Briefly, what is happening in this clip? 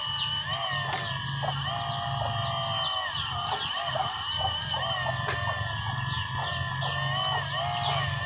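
Hydraulic pump and valves of a radio-controlled Kobelco SK200 excavator model whining while it digs and swings. The pitch steps and bends up and down as the boom, arm and bucket move.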